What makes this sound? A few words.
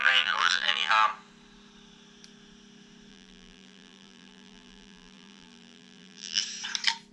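hum and voice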